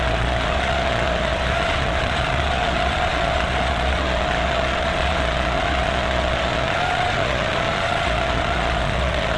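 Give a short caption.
The RC model's motor running steadily: a loud whine with a slightly wavering pitch over a dense rushing hiss and low hum, heard close up through the small onboard camera's microphone.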